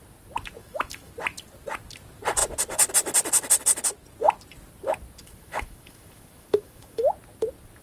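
Beatboxed waterdrop mouth sound: a string of short hollow drip-like pops, each rising quickly in pitch, made by flicking the tongue forward from the back of a rounded mouth. About two seconds in comes a fast run of sharp clicks lasting over a second.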